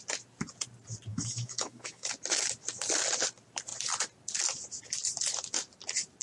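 Foil wrappers of 2010 Bowman baseball card packs crinkling and tearing as the packs are handled and opened: quick crackly rustles, sparse at first and busier after about two seconds.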